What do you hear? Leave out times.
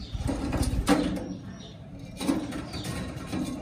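Budgerigars chirping and chattering softly, with several short bursts of wing-flapping as birds flutter about.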